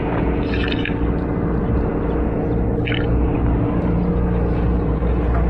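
Steady outdoor background of a low rumble and a constant engine-like hum, with two brief high chirps, about a second in and about three seconds in.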